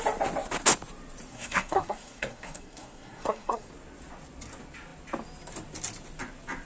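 Aseel chickens clucking in short, scattered calls, with wing flapping and a sharp click just under a second in.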